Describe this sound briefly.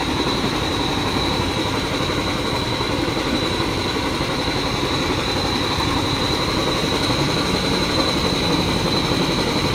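Steady mechanical running from the fish-transport truck's equipment.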